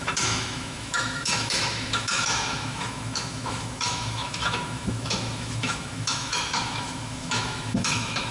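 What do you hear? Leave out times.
Ratcheting spanner clicking in short, uneven runs as a rear brake caliper bolt is unscrewed.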